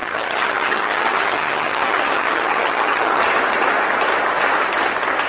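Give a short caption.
Congregation applauding.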